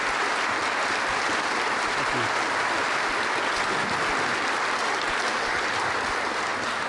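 Audience applauding, a steady sustained clapping that eases off slightly toward the end.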